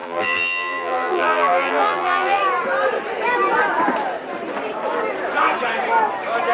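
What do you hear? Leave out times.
Crowd chatter in a hall.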